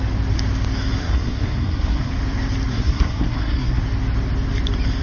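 A canal narrowboat's engine running steadily as the boat cruises slowly: an even, low hum.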